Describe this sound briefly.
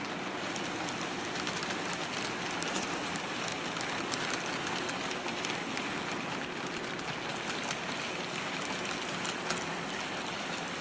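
HO-scale model freight train rolling past: a steady rushing of many small metal wheels on the track, with rapid fine clicking throughout.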